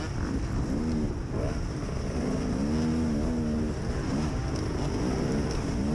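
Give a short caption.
Motocross dirt bike engines racing, revving up and down again and again as the riders accelerate and back off.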